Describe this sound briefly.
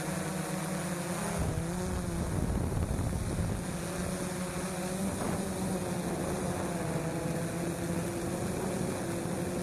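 Quadcopter motors and propellers running in flight, heard from a camera carried on the drone.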